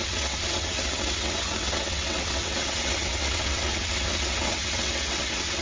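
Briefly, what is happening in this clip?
Dry ice blaster jetting compressed air and dry ice pellets against brick to strip pasted paper and glue: a loud, steady, unbroken hiss. A low steady engine drone runs underneath.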